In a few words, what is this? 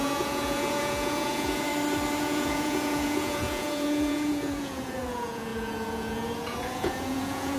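meat grinder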